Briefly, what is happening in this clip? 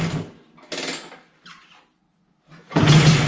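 A restored 1983 Vespa PX125E's 177cc two-stroke single being kick-started.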